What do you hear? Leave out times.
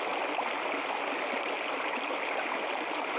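Small stream cascading over rocks into a shallow pool: a steady, unbroken rush of splashing, gurgling water.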